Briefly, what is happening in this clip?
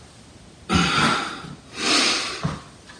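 A man breathing audibly through a lunge.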